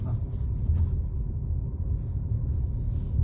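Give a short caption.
Steady low rumble of a small Suzuki car's engine and tyres, heard from inside the cabin as it drives through a bend.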